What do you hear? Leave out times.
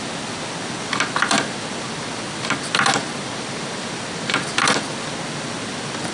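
E-Element mechanical gaming keyboard with red linear switches being pressed.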